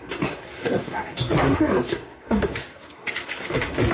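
Light knocks and clicks of kitchen items being handled, with a louder stretch of clatter about one and a half seconds in.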